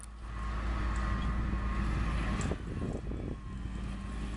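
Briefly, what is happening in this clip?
Case IH tractor's diesel engine running steadily as it pulls a sugar beet harvester, with the harvester's machinery running alongside, a continuous drone with a deep low rumble and a few steady whining tones over it.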